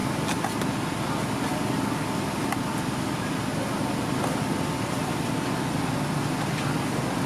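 Outdoor night-market ambience: a steady background din with a constant faint hum and a few light clicks and clinks.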